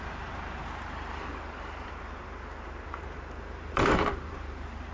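The tailgate of a Mercedes-Benz Vito van is shut once, about four seconds in: a single loud thud that dies away within half a second, over steady low background noise.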